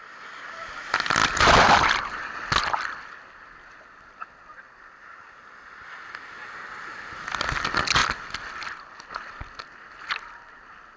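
Sea waves breaking in the surf right at the camera, with two loud splashes of water, one about a second in and another about seven and a half seconds in. The wash of the surf runs between them.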